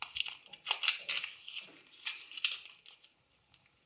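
Crinkling and rustling of a foil cat-food pouch being handled: a run of short, irregular crackles over the first three seconds, then quieter.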